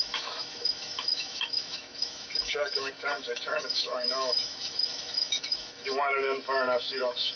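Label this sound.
insects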